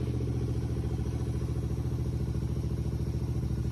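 Royal Enfield Continental GT 650's parallel-twin engine idling steadily with an even, fast pulse, just after a cold start.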